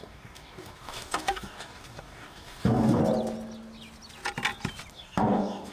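Two heavy metre-long firewood logs dropped into a metal wheelbarrow, each landing with a sudden clang that rings on and fades over about a second. Smaller knocks of wood on wood come between them.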